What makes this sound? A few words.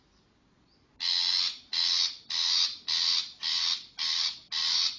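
shrike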